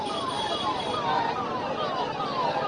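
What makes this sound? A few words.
siren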